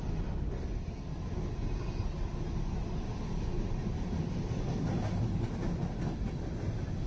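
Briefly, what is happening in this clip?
Coal train's hopper cars rolling past: steel wheels running on the rails with a steady clickety-clack over the rail joints.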